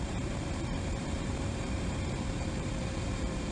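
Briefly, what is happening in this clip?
Steady roar of jet engines and rushing air heard from inside an airliner cabin during final approach and landing.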